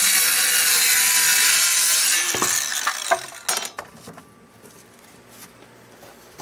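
Ryobi circular saw cutting along the edge of a wooden board, a loud, steady blade noise that stops about two and a half seconds in as the saw runs down. This is followed by a few sharp wooden knocks.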